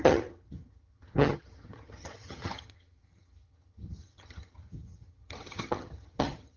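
Paperback books and exercise books falling like dominoes onto each other and a tiled floor: an irregular series of papery slaps and thuds, the loudest about half a second and a second in.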